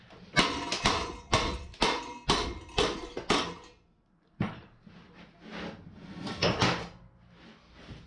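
Hammer striking the metal of a small Briggs & Stratton engine on a steel bench. It lands a run of sharp blows, about two a second, then pauses briefly, and a few lighter knocks follow.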